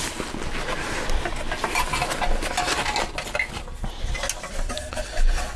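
Stainless steel canteen cup and its nested stand being pulled out of a nylon canteen bag: fabric rustling with irregular metal clinks and knocks, and a brief faint ring of metal partway through.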